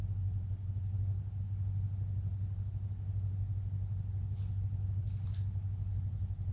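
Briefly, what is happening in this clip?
A steady low rumble.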